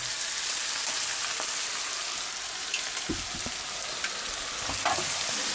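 Vegetables frying in a large pan, a steady hiss of sizzling, with a few sharp clicks and knocks, the loudest about four and a half seconds in.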